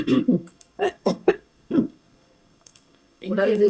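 A person's voice in a few short bursts with sliding pitch during the first two seconds, then a pause, and talking starts again near the end.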